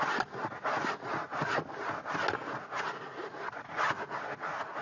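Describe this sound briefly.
Steady rubbing and scraping on cloth truck-seat upholstery, as the seat is worked over by hand, with a few sharp clicks.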